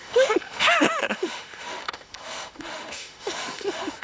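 People laughing in short bursts, strongest in the first second and a half, then fading to scattered chuckles.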